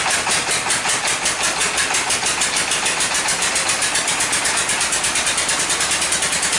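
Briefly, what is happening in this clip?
Sawmill engine running loudly.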